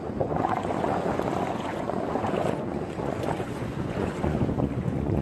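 Wind buffeting the microphone: a loud, uneven rumble that swells and dips.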